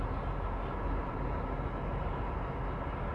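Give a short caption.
Steady low rumble of a semi truck's diesel engine and rolling noise, heard from inside the cab as the truck drives across an unpaved yard.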